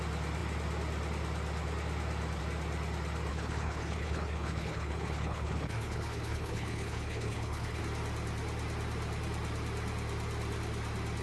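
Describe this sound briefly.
1948 Ford 8N tractor's four-cylinder flathead engine idling steadily.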